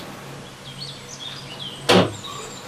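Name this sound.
oven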